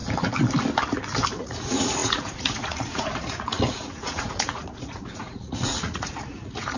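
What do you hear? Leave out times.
English bulldogs chewing and crunching raw carrot pieces: many irregular short crunches and clicks.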